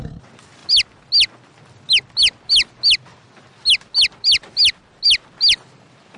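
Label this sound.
tiger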